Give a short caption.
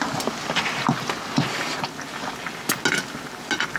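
Irregular metal clinks and knocks of a ladle against a blackened cooking pot as a stew is stirred over a wood fire.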